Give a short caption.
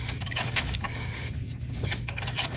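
A metal wrench clicking and clinking against the fuel line nut on a high-pressure fuel pump as the nut is tightened by hand: scattered light metallic clicks over a low steady hum.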